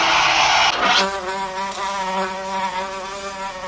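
TV static hissing for about a second, then a fly buzzing steadily, slowly growing fainter.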